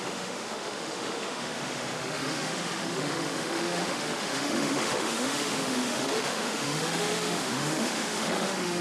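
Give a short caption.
Twin Yamaha 250 outboard motors on a Robalo R265 walkaround running through rough inlet waves, their pitch rising and falling as the throttle and load change, over a steady wash of surf and churning wake.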